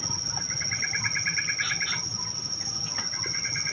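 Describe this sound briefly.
Insects shrilling steadily in high, unbroken tones.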